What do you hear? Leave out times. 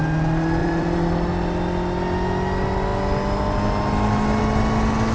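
Suzuki GSR 750's inline-four engine running under way on a climb.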